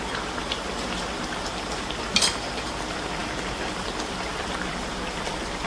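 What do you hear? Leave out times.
Rice broth bubbling steadily in a wide pan on high heat, with a few light clicks of cooking utensils.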